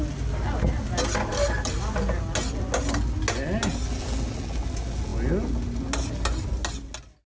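Steak Diane mushroom sauce sizzling in a skillet while a metal utensil repeatedly clinks and scrapes against the pan as the sauce is stirred and spooned out. The sound cuts off abruptly a little past six and a half seconds in.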